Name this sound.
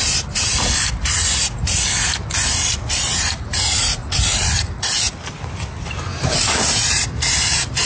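spray can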